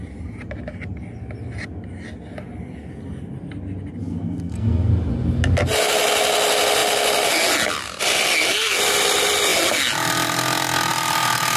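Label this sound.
scroll saw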